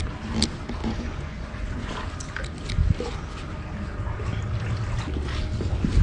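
Seawater lapping and slapping against a harbour wall and wooden jetty pilings, with small irregular splashes, over a low steady rumble that grows louder near the end.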